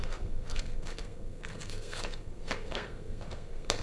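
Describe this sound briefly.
Scratchy rustling and crinkling as a small black bag is handled, in a series of short strokes.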